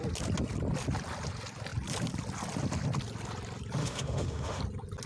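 Wooden outrigger boat under way on open sea: wind buffeting the microphone and water rushing along the hull, with a few sharp hits along the way.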